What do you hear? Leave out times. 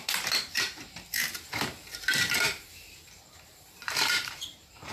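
Plastic toys and a plastic basket clacking and rattling in irregular bursts as a baby monkey rummages through them.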